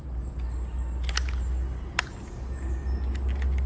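Light clicks and taps of a homemade paper rifle's parts being fitted back together by hand, the sharpest click about two seconds in and a few smaller ones near the end.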